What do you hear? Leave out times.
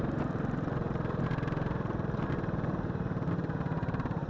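Racing lawn mower's engine running hard and steady, heard loud and close through a helmet-mounted camera.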